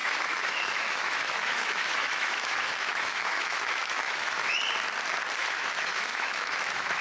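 Audience applauding steadily, dense clapping from a full theatre hall.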